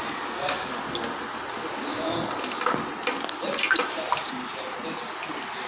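Thin stream of kitchen-tap water trickling and dripping onto a bathing cockatiel and the wet benchtop, with a quick cluster of sharp splashes and taps about three to four seconds in.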